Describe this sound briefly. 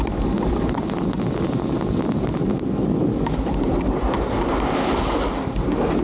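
Steady rushing noise of a snowboard run: the board sliding and scraping over packed snow, with wind rushing on the helmet-mounted camera's microphone.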